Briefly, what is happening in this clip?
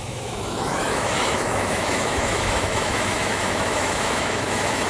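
Gas torch flame rushing steadily against a burning plastic computer mouse.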